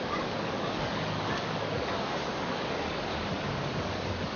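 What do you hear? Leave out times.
Steady rush of ocean surf breaking and washing up the beach, with faint chatter of a crowd of beachgoers mixed in.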